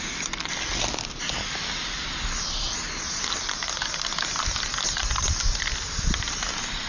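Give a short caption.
Aerosol spray paint can hissing as black paint is sprayed close onto a concrete wall, in long bursts with a few brief pauses.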